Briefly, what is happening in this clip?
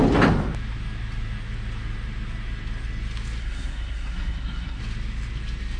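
Knocks and scraping as a metal washing machine or dryer is shoved into the cargo bay of a van, in several bursts, over a low steady hum.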